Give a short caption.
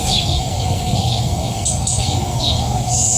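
Birds chirping.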